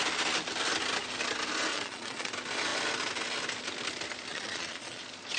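Excavator-mounted hydraulic demolition crusher biting into concrete: continuous crunching and crackling of breaking concrete over a faint steady machine hum.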